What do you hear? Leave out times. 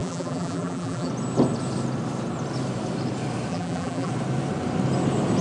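Car cabin noise as the car rolls slowly, with a few short sharp knocks and clicks.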